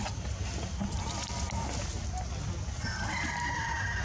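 A rooster crowing: one drawn-out call that starts about three seconds in, steps up in pitch and holds. A few light ticks and rustles come before it, the sharpest about one and a half seconds in.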